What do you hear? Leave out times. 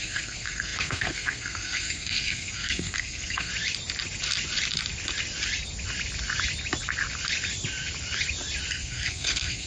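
A cat eating tuna from a dish: faint, irregular small clicks and smacks of chewing and licking.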